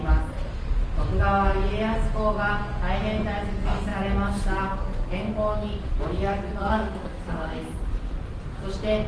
inside the dragon temple - a ceremony monk describing the function of the room and demonstrating the dragon echo effect
international city scapes and topographic field recordings
22 August